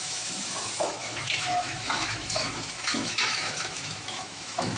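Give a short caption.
20 HP multipurpose shredder running and chewing up pieces of polyethylene drums, a steady noisy churn broken by irregular cracks and crunches as the plastic is torn apart.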